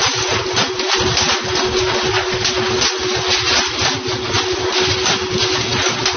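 Pole-and-line tuna fishing boat: a steady engine hum and the hiss of water, with sharp, irregular clacks and slaps several times a second as tuna are swung aboard on the poles and land on the deck.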